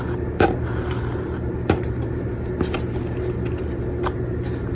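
Light handling noise of hand bookbinding: two sharp little clicks about a second apart near the start, then a few fainter ticks, as the journal's covers and spine are handled while the needle and thread go down through a stitching hole. A faint steady hum runs underneath.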